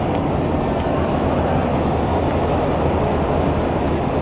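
Steady low rumble of a large exhibition hall's background noise, with no single event standing out.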